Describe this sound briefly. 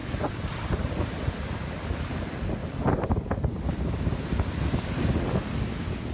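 Wind buffeting the microphone as a low rumble, over small waves washing onto a sandy shore.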